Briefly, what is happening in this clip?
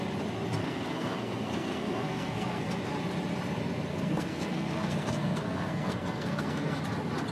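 John Deere 6820's six-cylinder diesel engine running steadily under load, heard from inside the cab as the tractor pulls a Knight triple press, with a steady drone and rumble.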